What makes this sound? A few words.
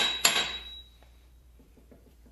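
hammer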